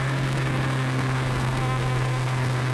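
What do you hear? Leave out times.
Engine of a vehicle driving along a road, running steadily with road and wind noise.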